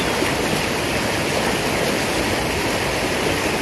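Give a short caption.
Steady rush of a waterfall's falling water, an even, unbroken roar.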